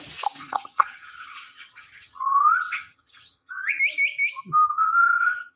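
Close kissing smacks, then clear whistling: a short rising whistle, a quick run of chirped notes, and a longer whistle that rises slowly near the end.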